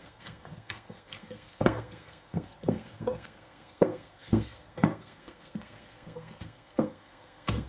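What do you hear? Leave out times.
Hands kneading a minced-beef köfte mixture in a glass bowl: irregular short slaps and squishes, a few sharper than the rest.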